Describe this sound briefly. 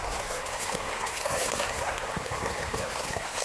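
A shallow mountain stream babbling steadily over stones.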